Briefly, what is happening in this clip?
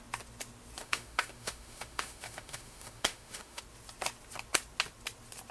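A tarot deck being shuffled by hand.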